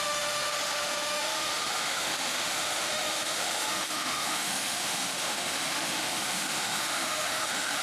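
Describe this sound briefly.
Claas Lexion 8700 combine harvesting grain maize and unloading into a tractor-drawn trailer alongside.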